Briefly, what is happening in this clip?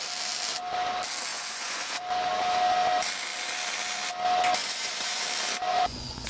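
MIG welder laying short welds on mild steel angle iron, run right over the mill scale.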